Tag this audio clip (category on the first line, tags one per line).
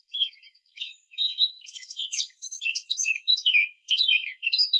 Sound effects > Animals
blackcap
songbird
morning
nature
chirp
Bird
field-recording
birds